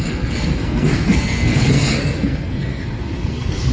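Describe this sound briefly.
Double-stack intermodal freight cars rolling past at close range: a steady low rumble of steel wheels on rail.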